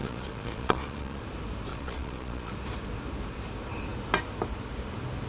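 Kitchen knife slicing raw chicken thigh on a plastic cutting board. The blade taps the board sharply about half a second in and twice more close together near the middle, over a steady low background hum.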